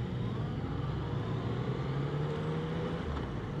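Yamaha FZ-09's inline three-cylinder engine running at low road speed in traffic, its revs rising gently and easing off about three seconds in, with wind and road noise.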